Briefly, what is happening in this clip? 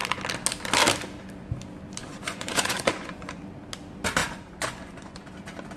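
Hands handling a printed metal tin and the foil snack bag inside it.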